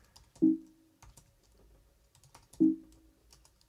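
Typing on a computer keyboard: scattered key clicks. Two short hums from a voice stand out, about half a second in and near three seconds.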